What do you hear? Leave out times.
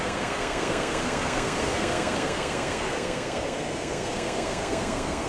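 Ocean surf breaking and washing up a sandy beach.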